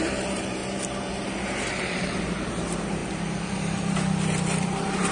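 Motorcycle engine idling with a steady hum that grows a little louder about four seconds in.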